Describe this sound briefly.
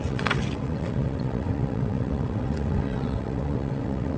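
A few light clicks and taps from handling small desk items over a steady low background hum.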